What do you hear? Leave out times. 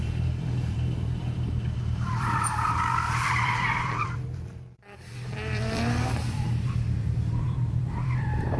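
A car's tyres squeal repeatedly as it is driven hard around tight corners, with the engine revving up and down.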